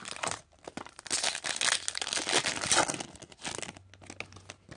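Foil wrapper of a trading-card pack being torn open and crinkled, loudest in the middle and fading out about four seconds in, followed by a few faint clicks of cards being handled.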